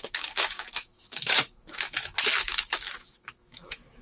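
Trading-card pack wrapper crinkling and tearing as it is ripped open, in several sharp rustling bursts over the first three seconds. After that come a few faint clicks as the cards are handled.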